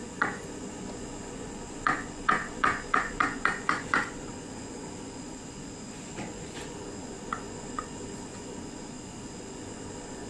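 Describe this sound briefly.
A knife cutting through a set agar milk pudding on a ceramic plate, the blade tapping the plate in sharp clicks.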